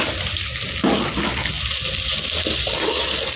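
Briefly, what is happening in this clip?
Food sizzling as it fries in a metal pan over a charcoal stove, with a spoon stirring and scraping and knocking against the pan in irregular clicks, a few of them sharply louder.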